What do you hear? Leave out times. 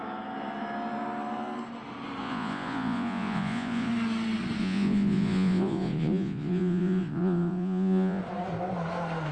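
Several rally cars at full effort on a tarmac special stage, one after another, their engines revving high and dropping back as they change gear and brake for the bends.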